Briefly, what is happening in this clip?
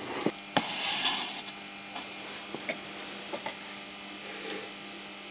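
A small metal part rubbed quickly back and forth by hand on a flat abrasive stone, a fast rasping stroke repeated evenly, as the legs are polished.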